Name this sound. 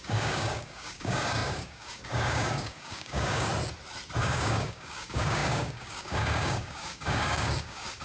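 bellows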